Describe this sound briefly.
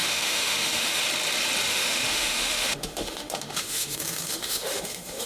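Clicks and knocks of a plastic food-processor lid being fitted.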